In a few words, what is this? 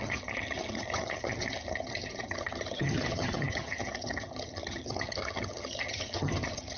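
simmering soup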